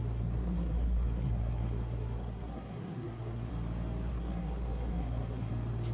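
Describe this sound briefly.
Monorail station ambience: a steady low hum and rumble.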